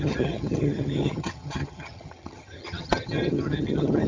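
Tennis balls struck by a racket and bouncing on a clay court, with a sharp racket hit about three seconds in. Voices are heard throughout.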